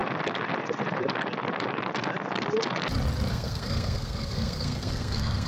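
Wind rushing and buffeting over a Bluetooth earbud's microphone on a moving motorcycle, thin-sounding with the lows and highs cut off. About three seconds in it switches abruptly to a fuller recording dominated by a low rumble.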